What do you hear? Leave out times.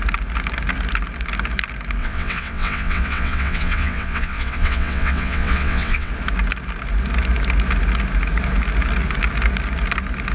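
Triumph Tiger 955i's three-cylinder engine running at road speed, with heavy wind rushing over the microphone and a steady crackle of gravel under the tyres.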